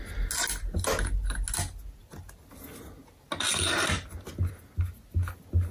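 Steel drawbar being slid into the bore of a W12 milling spindle and turned: a few light metal clicks, a louder scraping rub near the middle, then soft regular knocks about three a second.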